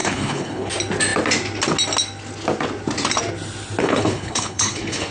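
Small glass perfume bottles clinking against one another as they are handled and set down, an irregular run of sharp clinks.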